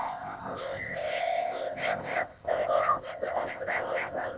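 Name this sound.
dog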